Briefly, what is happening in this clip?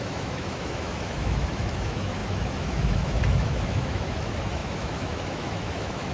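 Heavy rain falling steadily during a thunderstorm. Several low rolls of thunder come and go through it.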